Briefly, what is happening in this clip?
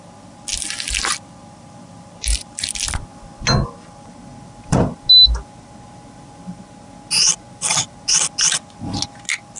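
Close-miked handling sounds of a lipstick tube and small tools: scattered light taps and clicks.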